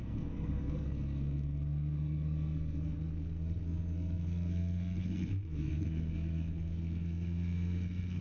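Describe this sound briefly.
Motorcycle engine running at a steady cruise, heard from the moving bike.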